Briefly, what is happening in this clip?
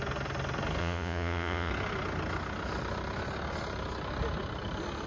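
Mahindra Bolero's diesel engine idling steadily.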